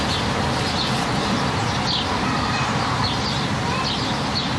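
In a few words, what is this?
wind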